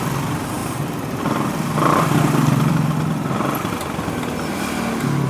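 A motorcycle engine running with a steady low hum that gets louder about two seconds in and again near the end.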